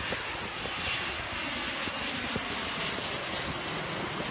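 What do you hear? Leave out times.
Japan Airlines Boeing 777 on final approach with gear down, passing low overhead.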